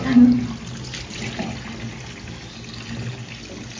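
Kitchen tap running steadily into a stainless steel sink, the water splashing through a mesh strainer of shredded vegetables being rinsed.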